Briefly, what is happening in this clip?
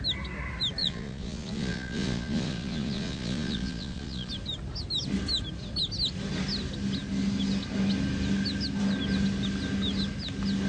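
Baby chicks peeping.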